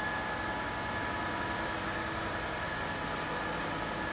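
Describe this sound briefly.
Class 66 diesel-electric freight locomotive, with its EMD two-stroke V12, running as the train pulls out. Its covered hopper wagons roll past in a steady rumble with a constant engine drone.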